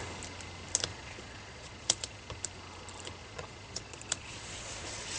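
Light, scattered clicks and taps of fingers and nails peeling foam adhesive dots off their backing sheet and pressing them onto the back of a paper label, about a dozen small ticks, with a faint soft rustle near the end.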